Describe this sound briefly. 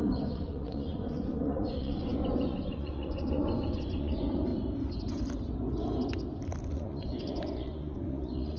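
Several songbirds chirping.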